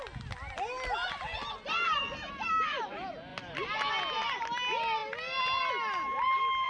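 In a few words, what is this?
softball crowd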